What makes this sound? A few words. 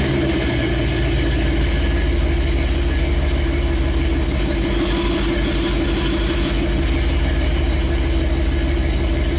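truck engine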